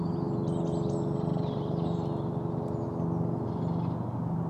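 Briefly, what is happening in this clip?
Birds chirping again and again with short, high, falling calls, over a steady low hum that throbs evenly and a constant background rush.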